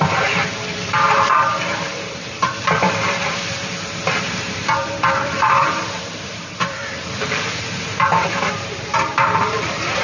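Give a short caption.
Long-handled metal ladle scraping and stirring in a large metal deg of chicken korma.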